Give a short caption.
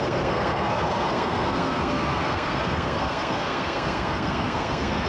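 Wind buffeting the microphone over the steady roar of jet airliners taxiing on the apron, with a faint high whine running throughout.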